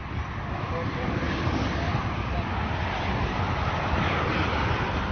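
A passing motor vehicle's road noise, swelling for a few seconds and easing off near the end, over faint background voices.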